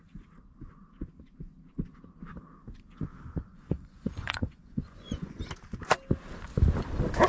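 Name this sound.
shotgun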